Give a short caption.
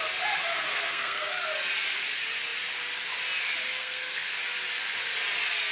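A steady, loud hiss, with a faint tone beneath it that wavers slowly up and down.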